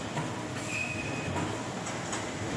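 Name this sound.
factory machinery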